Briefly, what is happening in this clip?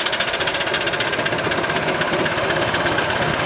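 Miniature railway locomotive hauling a passenger train, running steadily with a rapid, even beat.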